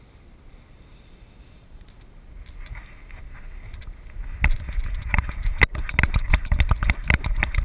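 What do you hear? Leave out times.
Handling noise from a camera strapped to a running dog's harness.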